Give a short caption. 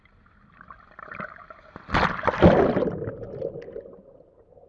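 Seawater sloshing and washing over an action camera at the waterline.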